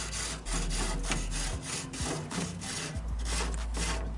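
Grill brush scrubbing the metal grate of a hot charcoal grill in quick back-and-forth strokes, a few a second, cleaning it so the fish won't stick.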